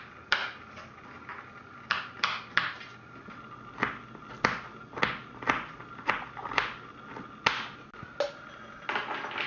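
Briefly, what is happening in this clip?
Kitchen knife chopping walnut kernels on a bamboo cutting board.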